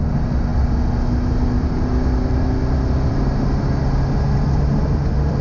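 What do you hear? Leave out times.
Renault 5 Alpine Turbo's turbocharged four-cylinder engine running hard under load. Its pitch steps down and climbs again several times with gear changes and brief lifts, over a steady rush of wind and road noise.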